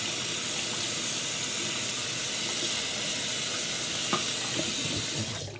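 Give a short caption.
Bathroom sink tap running steadily as face cleanser is rinsed off.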